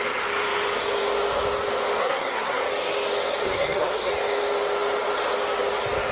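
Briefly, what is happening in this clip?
Hand-held hair dryer fitted with a diffuser, running steadily: a continuous rush of air with a steady motor whine.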